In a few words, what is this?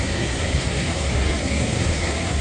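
waterfall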